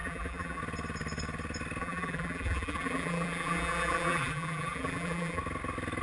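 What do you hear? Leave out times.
Honda dirt bike engine running on a trail ride, its note rising and falling over and over with the throttle.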